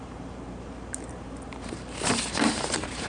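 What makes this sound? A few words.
paper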